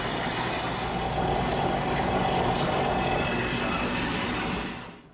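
Horizontal metal-cutting band saw running with coolant, its blade sawing through rectangular steel tubing with a steady grinding noise. The sound dies away about four and a half seconds in.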